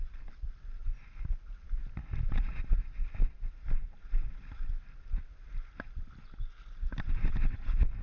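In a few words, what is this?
footsteps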